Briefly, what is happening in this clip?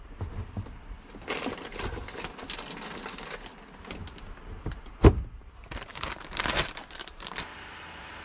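Scattered knocks, clicks and clatter of things being handled.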